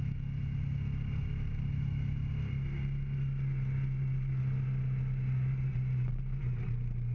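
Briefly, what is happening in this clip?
Motorcycle engine heard on board while cruising, a steady engine note with wind and road noise.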